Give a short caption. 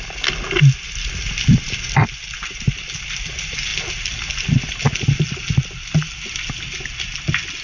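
Underwater sound picked up by a spearfisher's camera: a steady low rumble of moving water with a faint hiss, broken by scattered sharp clicks and knocks.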